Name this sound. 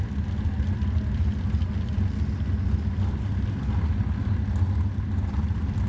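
truck engine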